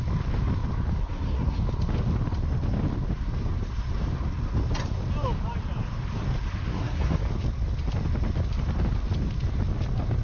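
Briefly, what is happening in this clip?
Wind buffeting the microphone of a rider's camera on a fixed-gear track bike at race speed: a loud, steady low rumble.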